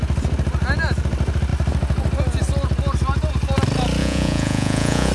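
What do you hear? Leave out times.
Yamaha Raptor 700R quad's single-cylinder engine running at a steady idle.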